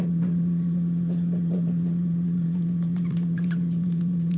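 A steady low motor hum that runs unchanged throughout, with a few light knocks and rustles.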